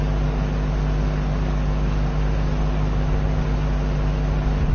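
A steady low hum from a running machine, with a buzz of fixed low tones.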